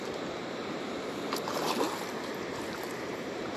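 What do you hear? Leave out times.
Steady rush of river water and wind noise at the bank, with a small hooked Chinook salmon splashing at the surface.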